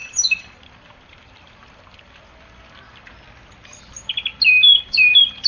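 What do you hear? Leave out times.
Birdsong.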